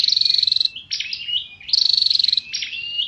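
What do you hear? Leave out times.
A red-capped small songbird.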